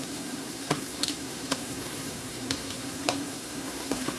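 Scissors snipping at the camera's packaging: several sharp, irregular clicks, then louder rustling and handling of the packaging near the end, over a steady low electrical hum.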